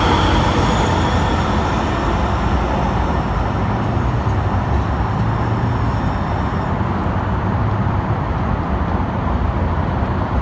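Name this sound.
train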